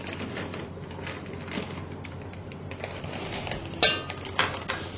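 Split moong dal poured from a small glass bowl into a steel pot, a faint patter of grains, then a sharp ringing clink against the steel pot about four seconds in, followed by two lighter knocks.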